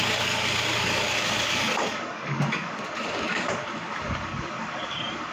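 Industrial single-needle lockstitch sewing machine running steadily while top-stitching a seam on a kameez sleeve. It stops about one and a half seconds in, and a few light clicks follow.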